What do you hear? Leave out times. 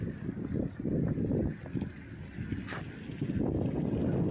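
Wind buffeting an open microphone.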